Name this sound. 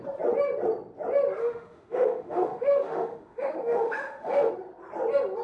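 dog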